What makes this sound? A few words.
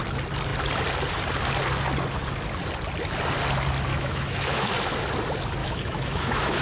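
water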